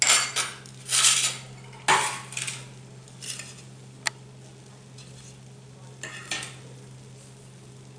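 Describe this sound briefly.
Tableware being handled as a glass serving plate is moved on the table: a run of short scrapes and rustles with one sharp click, over a steady low hum.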